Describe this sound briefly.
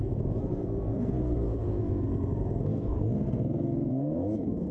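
Yamaha YZ250 two-stroke single-cylinder dirt bike engine under load, revving up and down constantly with throttle changes as the bike climbs a steep, rough dirt track.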